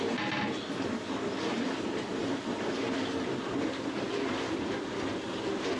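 Steady low mechanical hum, like a fan or appliance running. A brief high warbling squeak comes right at the start, a short knock about half a second in, and two faint ticks near the end.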